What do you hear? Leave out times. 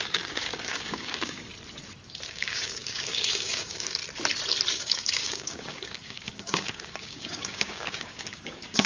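Water poured from a steel vessel into a steel bowl and sloshed around as chunks of goat offal are washed by hand.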